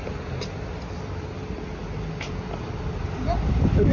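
Steady low rumble of a motor vehicle running nearby, with a faint steady hum.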